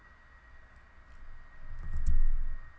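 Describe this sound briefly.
Scattered light clicks of keys being pressed.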